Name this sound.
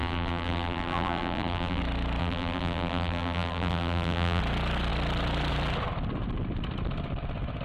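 go-kart engine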